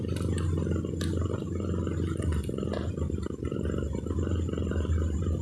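Domestic cat purring steadily and close up, a low, continuous, rapidly pulsing rumble from a mother cat nursing her kitten.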